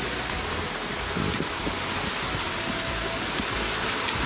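Steady high-pitched insect drone running without a break, with a few faint footsteps and knocks from walking on the trail, the loudest about one and a half seconds in.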